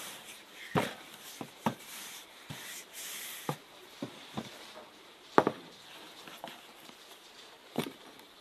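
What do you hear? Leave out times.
Irregular light knocks and taps of hands working a sheet of rolled-out dough on a floured wooden board, with a dozen or so sharper knocks scattered through.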